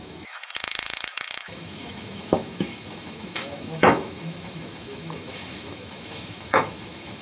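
PVC pipe fittings and a rubber washer handled and set down on a wooden table: a few sharp taps and knocks, the loudest about halfway through and another near the end. About half a second in, a brief harsh rasping noise, under a second long.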